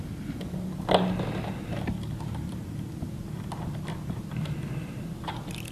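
Small scattered clicks and taps of a precision screwdriver against the tiny metal home button cover plate and its screws on an iPhone 6 screen assembly, the loudest tap about a second in and a quick cluster near the end, over a faint steady low hum.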